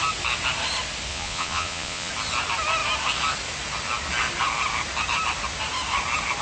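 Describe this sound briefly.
A flock of flamingos honking.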